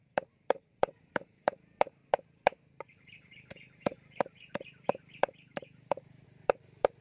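A cleaver chops steadily through raw fish on a thick wooden chopping block, about three sharp chops a second with a brief pause partway through, mincing the fish to a paste for fish balls. Faint chirping runs in the background through the middle.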